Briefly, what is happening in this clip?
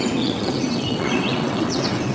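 Several songbirds singing at once, with many short overlapping chirps and trills throughout, over steady low background noise.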